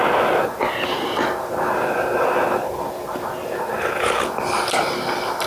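Soft blowing and sipping as a spoonful of hot pan sauce is tasted, with a few light clicks.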